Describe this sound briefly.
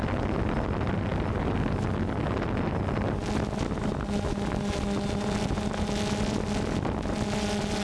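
Multirotor drone's motors and propellers humming steadily close to the microphone, with wind noise on the microphone.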